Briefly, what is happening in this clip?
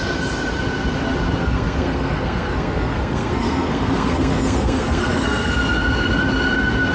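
Tze-Chiang express passenger carriages rolling slowly past along the platform track: a steady rumble of wheels on rail with a high, held squeal from the wheels.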